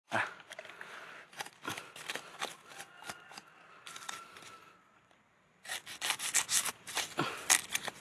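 Rustling, crackling and scraping in dry bamboo leaf litter as it is brushed and trodden through, with rubbing handling sounds; the crackling turns dense and quick in the last two and a half seconds.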